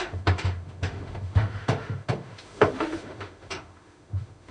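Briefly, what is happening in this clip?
A stainless-steel Breville toaster oven being set down on a countertop and shifted into a notched wooden strip that holds its feet.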